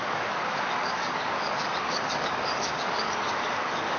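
Steady rushing wind, with a run of short, high bird chirps through the middle.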